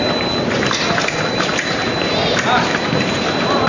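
Foil fencers' quick footwork on the piste: a scatter of short steps, stamps and sharp clicks, some of them foil blades touching.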